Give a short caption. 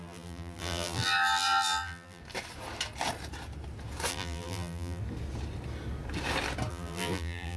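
Metal clinks, knocks and scrapes from hand work on the underside of a truck during exhaust removal.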